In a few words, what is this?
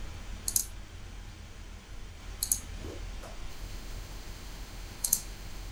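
computer mouse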